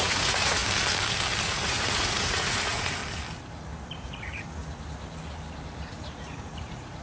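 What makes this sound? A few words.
frying food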